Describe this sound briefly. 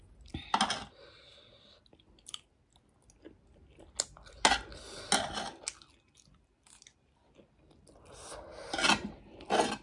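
A person chewing a mouthful of ramen and buff sausage close to the microphone: crunching and sharp mouth clicks in irregular bursts, with quieter stretches between bites.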